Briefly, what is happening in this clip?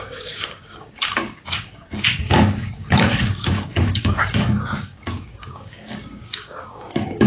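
Close-up eating sounds from a person eating rice and fish by hand: wet chewing and repeated mouth smacks and clicks.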